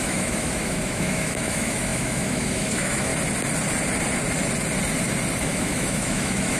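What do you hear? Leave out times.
A 15 hp outboard motor runs on a small outrigger fishing boat.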